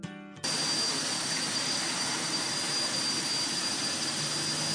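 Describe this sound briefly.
Electric winch of a Rhino roof-rack boat loader running steadily, hauling an aluminium dinghy up onto the roof rack.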